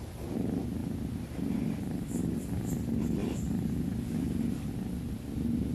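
Kitten purring softly, a low rumble that swells and fades with each breath about once a second.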